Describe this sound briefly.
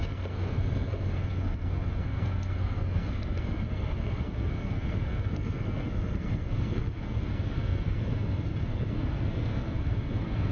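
Nathan P5 five-chime air horn on the lead Norfolk Southern GE Dash 9-40CW locomotive sounding for a grade crossing.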